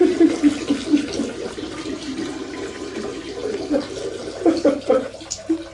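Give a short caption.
Steady stream of running water in a bathroom.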